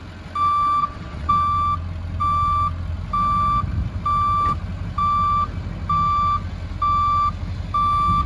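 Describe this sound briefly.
Ford F-550 bucket truck's engine running steadily with a faint whine over it.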